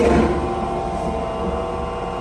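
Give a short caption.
Stokes chocolate panning machine switched on.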